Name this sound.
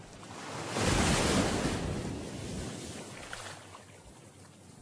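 ocean waves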